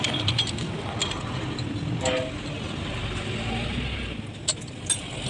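A vehicle engine running with a steady low rumble, a short horn-like toot about two seconds in, and a few sharp metallic clicks and taps.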